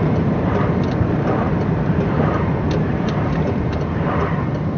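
Steady road and engine rumble heard from inside a moving vehicle's cabin, with faint scattered clicks.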